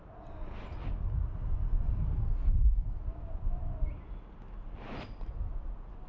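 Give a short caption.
Gusty wind buffeting the microphone, a loud uneven low rumble, with a few sharp clicks from the compound bow being handled and drawn.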